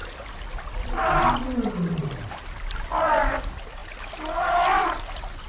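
Elephant calling: four short pitched calls, roughly one every one and a half seconds, the last one longer.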